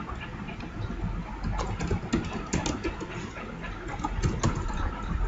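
Computer keyboard being typed on: irregular key clicks, a few at first and then quicker runs of keystrokes from about one and a half seconds in.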